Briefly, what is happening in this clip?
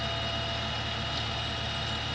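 Concrete transit mixer truck's diesel engine running steadily at idle.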